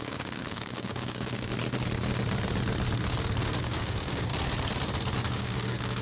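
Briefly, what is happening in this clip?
Funny car engine.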